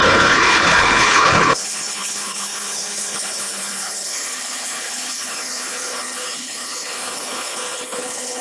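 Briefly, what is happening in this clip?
Cordless drill boring pilot holes through the van's sheet-steel door panel.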